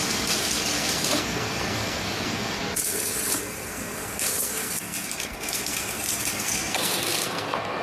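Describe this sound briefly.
Electric arc welding on a steel trailer axle: a steady, loud crackling hiss that changes character at several points.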